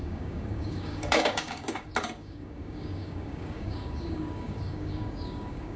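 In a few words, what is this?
metal parts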